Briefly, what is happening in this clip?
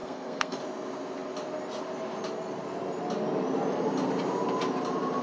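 City bus engine and drivetrain heard from inside the cabin. It drones at low speed.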